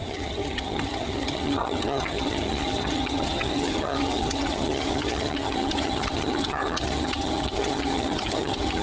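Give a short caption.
Electric stand mixer running steadily, its dough hook kneading brioche dough as softened butter and sugar are worked in at a slightly lowered speed.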